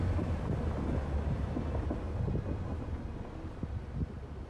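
Vehicle driving over a rough dirt road, heard from inside the cab: a steady low rumble of tyres and engine with scattered knocks and rattles from the bumps, growing quieter toward the end.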